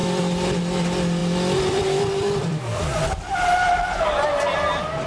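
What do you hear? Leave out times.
Turbocharged VW AP four-cylinder engine of a Chevrolet Chevette drift car, revved hard, its pitch climbing and dropping again and again as the car is driven in a drift.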